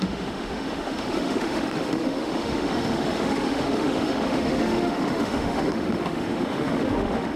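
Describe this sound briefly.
A 7½-inch gauge ride-on miniature train running with passengers aboard: steel wheels rumbling and clicking on the track, under a steady hum.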